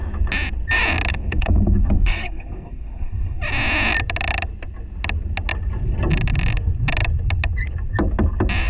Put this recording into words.
A dead tree moving against another in the wind created unpredictable rhythms and patterns of creaks. The internal sounds can be heard by putting your ear on the trunk and were recorded with a contact mic. The external sounds were also recorded in sync. This track is mix that moves from the outside to the inside of the tree and back. Inside the wind blowing through the tree top creates lovely, but quiet, bass frequencies. Outside a chiffchaff calls nearby and later a blackbird sings.